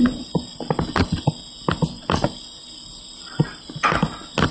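Pen stylus tapping and scratching on a tablet screen while handwriting: a run of sharp, irregular ticks that pause for about a second midway and pick up again near the end.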